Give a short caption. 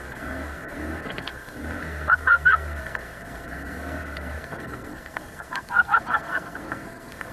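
ATV engine running at low, steady revs.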